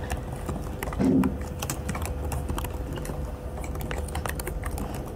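Irregular light key clicks of someone typing on a computer keyboard, with one short muffled sound about a second in.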